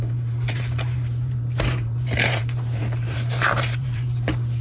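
Hand patting and pressing dry seasoned flour onto a raw catfish fillet, giving a few short, soft crunches about two, two and a half, three and a half and four and a half seconds in, over a steady low hum.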